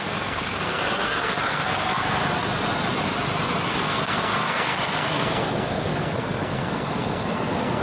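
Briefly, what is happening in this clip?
Road traffic: a run of passing vehicles, the noise swelling and fading in slow waves, with about four louder passes.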